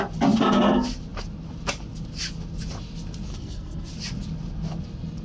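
Cloth rustling and rubbing right against the microphone, loudest between about half a second and a second in, followed by scattered light clicks and ticks.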